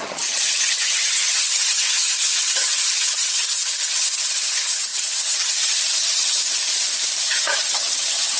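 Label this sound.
frying food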